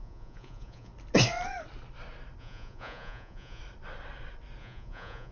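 A man's sudden short yelp about a second in, the loudest sound, followed by a run of short gasping vocal sounds.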